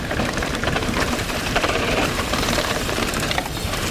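Steady rushing wind on the rider's camera microphone, with rolling rumble from a mountain bike's tyres as it descends fast over grass.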